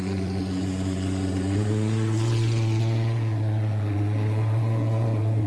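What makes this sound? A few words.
fogging machine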